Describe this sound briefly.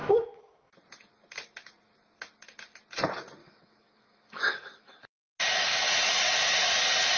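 A few scattered knocks and brief thumps.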